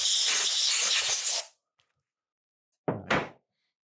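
Compressed-air blow gun on an air hose blasting dirt off a chainsaw: a loud, steady hiss that cuts off sharply a little under two seconds in. About three seconds in there is a single short thump.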